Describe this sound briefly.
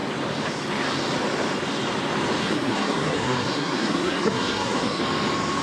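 Semi-truck cab fully on fire, burning with a steady rushing noise and irregular crackling.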